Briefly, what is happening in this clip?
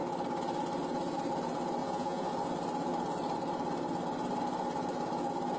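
Film projector running: a steady, rapid mechanical clatter over a motor hum.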